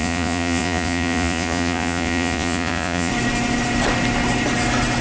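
Pen stylus scratching faintly on a graphics tablet, with a few light taps, over a steady low electrical hum.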